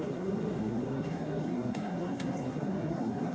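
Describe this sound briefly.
Gas forge burners running with a steady rushing roar, with a few faint metal clinks as the hot blade is handled on the anvil.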